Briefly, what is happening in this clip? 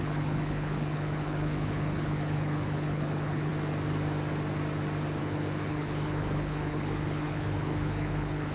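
Steady electrical hum with a constant hiss underneath; no tool strikes stand out.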